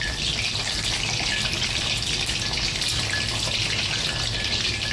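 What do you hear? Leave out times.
Breadcrumb-coated chicken cutlet deep-frying in hot oil in a steel wok: a steady crackling sizzle of bubbling oil.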